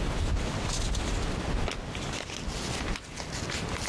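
Wind rumbling on the microphone, with a few sharp crackles of paper seed packets being handled and set down.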